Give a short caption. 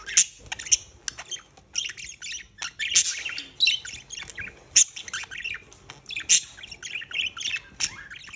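Budgerigars chattering and squawking while mating: a string of sharp chirps and squawks.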